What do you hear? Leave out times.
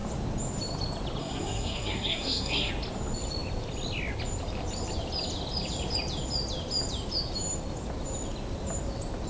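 Outdoor nature ambience: a steady run of short, high chirps like insects.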